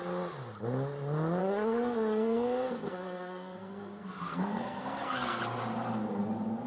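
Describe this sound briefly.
Rally car engines at high revs on a tarmac stage, pitch climbing hard and dropping back at each gear change, with tyres squealing as a car slides through a junction.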